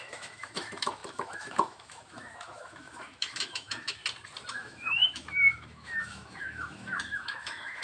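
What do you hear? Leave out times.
White-rumped shama (Nias murai batu) singing: a varied string of short whistles, chirps, rising and falling glides and quick trills, in bursts with short gaps.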